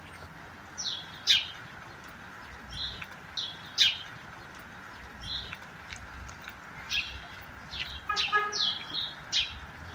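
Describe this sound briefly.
Small birds chirping, faint.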